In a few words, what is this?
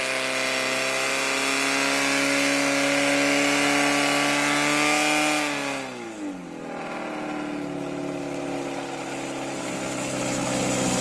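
fire pump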